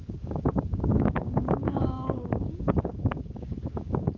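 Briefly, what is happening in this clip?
Wind buffeting the microphone.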